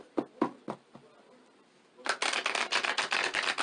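A deck of tarot cards being shuffled by hand. A few light taps of the cards come in the first second, then a rapid run of card clicks lasts about a second and a half near the end.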